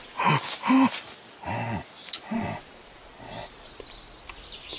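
Four short, low vocal grunts with arching pitch in the first two and a half seconds, then faint bird chirps.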